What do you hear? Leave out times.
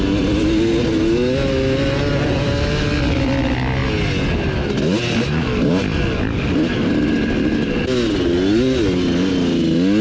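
Suzuki RM250 two-stroke single-cylinder dirt bike engine being ridden hard, its pitch repeatedly rising under throttle and dropping back through gear changes and throttle-offs.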